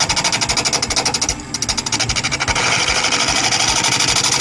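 Turning tool cutting a small wooden top spinning on a wood lathe, giving a rapid, even rattle of many pulses a second. The rattle stops briefly about one and a half seconds in as the tool comes off the wood, then resumes.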